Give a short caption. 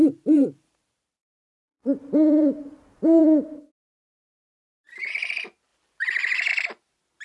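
Owl hooting.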